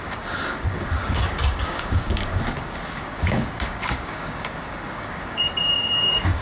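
Multimeter continuity beep: one steady high tone lasting under a second near the end, as the probes bridge the newly soldered replacement fuse, a sign that the fuse now conducts. Before it come light clicks and taps of tools on the circuit board.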